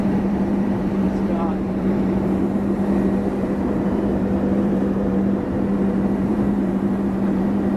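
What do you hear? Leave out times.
Tow boat's engine running steadily under load, holding an even pitch at constant pulling speed, over the rush of water and wind.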